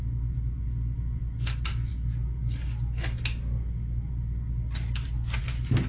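Scattered plastic clicks, taps and rattles from a Western Electric Trimline phone handset's plastic shell and internal parts being handled and pressed into its brackets, with a sharper knock about five and a half seconds in. A steady low hum runs underneath.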